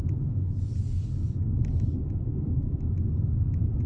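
Inside the cabin of a Volvo XC40 D3 on the move: a steady low rumble of the 2.0-litre diesel engine and tyres on the road, with a brief rushing hiss about a second in and a few faint clicks.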